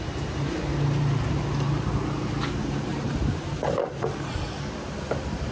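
A steady low hum with a quick run of three or four sharp knocks, close together, about three and a half seconds in.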